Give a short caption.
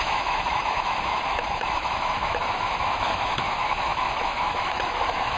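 Steady hiss of radio-like static.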